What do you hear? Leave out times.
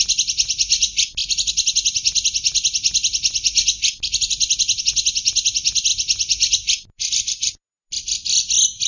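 Cucak jenggot bulbul singing continuously (gacor).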